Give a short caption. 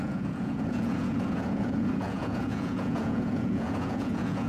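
Steady din of belt-driven flywheel presses and workshop machinery running.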